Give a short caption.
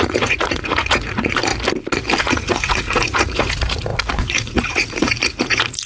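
Close-miked chewing of king crab leg meat coated in cheese sauce, a dense run of small wet mouth clicks.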